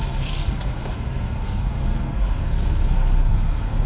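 Car engine and road noise heard from inside the cabin as the car pulls forward, a steady low rumble that grows a little louder as it picks up speed.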